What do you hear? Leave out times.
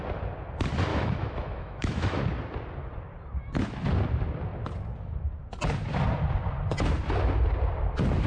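Black-powder salute guns (Böller) firing one after another in a rolling salute.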